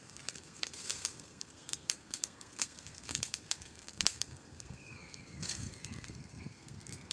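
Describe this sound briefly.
Brush fire of dry twigs and branches crackling, with frequent irregular sharp pops over a faint hiss.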